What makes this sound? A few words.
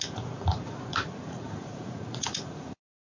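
computer mouse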